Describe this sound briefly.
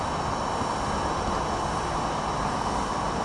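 Light-rail tram approaching.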